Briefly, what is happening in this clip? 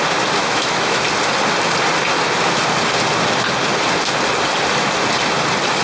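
Heavy rain falling steadily as an even hiss, with water pouring off a roof edge and scattered sharp taps of drops close by.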